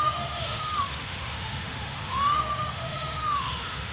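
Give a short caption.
Macaque coo calls.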